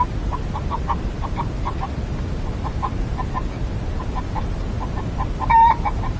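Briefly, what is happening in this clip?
Chickens clucking: a steady run of short, repeated clucks.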